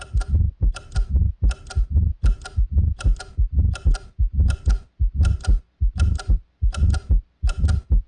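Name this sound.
ticking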